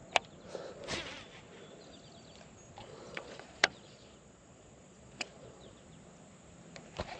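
Handling of a baitcasting rod and reel: a handful of separate sharp clicks and light rustles over faint outdoor background.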